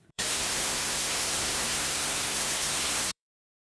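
Television static: a steady, even hiss of white noise that starts abruptly about half a second in and cuts off suddenly near the end.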